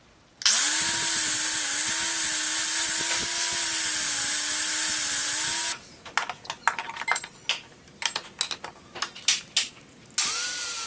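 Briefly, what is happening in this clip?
Makita angle grinder running with an abrasive disc, grinding rust off a steel hacksaw frame.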